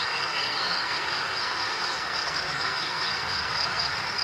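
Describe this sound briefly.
Insect chorus in the field.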